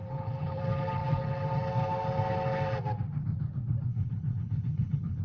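Diesel locomotive air horn sounding one long chord for about three seconds, then cutting off, over the low rumble of the running locomotive, which continues after the horn stops.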